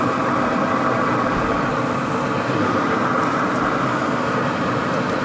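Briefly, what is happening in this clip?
Pellet grill's fan running with a steady hum while the lid is open and the grill is at cooking temperature, with a few light clicks of metal tongs against the grill grate.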